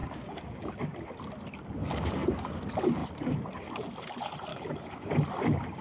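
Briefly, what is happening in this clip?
Wind buffeting the microphone and sea water sloshing and slapping against the hull of a small outrigger fishing boat, with scattered knocks throughout.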